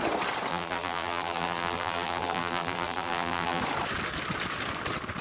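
Wind rushing past the open window of a moving car, with road noise: a steady, crackly rushing noise that comes in abruptly.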